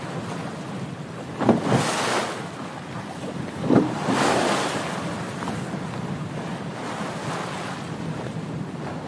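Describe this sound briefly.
Ocean surf: a steady wash of waves.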